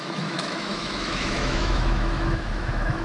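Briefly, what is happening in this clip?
Wind rushing over the camera's microphone, with road-bike tyres on wet asphalt, during a fast descent.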